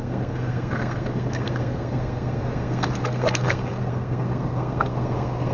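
A steady low hum runs throughout, with a few faint short clicks and rustles scattered through it.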